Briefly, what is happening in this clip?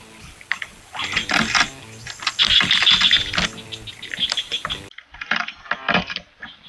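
Spinning reel and fishing rod being handled.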